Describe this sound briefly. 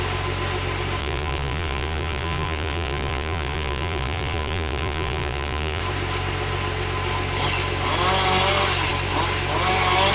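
John Deere 540E skidder's diesel engine idling steadily, heard from inside the cab.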